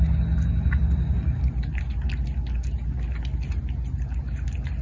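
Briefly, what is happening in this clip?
A domestic cat chewing and lapping wet shredded chicken close to the microphone: irregular small wet clicks and smacks.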